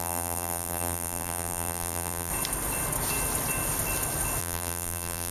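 Steady low rumble of an unseen, distant Norfolk Southern diesel freight train, under a constant high hiss.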